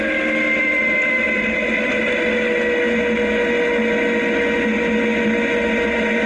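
Zero DSR electric motorcycle's motor and drivetrain whining while riding on a gravel road. Several tones glide slowly down in pitch as the bike eases off, over a steady rush of tyre and wind noise.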